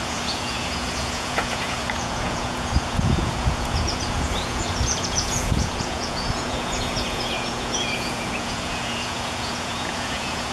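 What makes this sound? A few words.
birds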